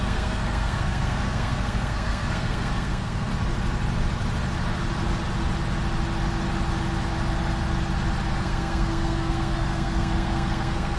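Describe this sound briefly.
Jelcz 043 bus's diesel engine running under way, heard inside the cabin, with a steady hum and a held mid tone through most of the run.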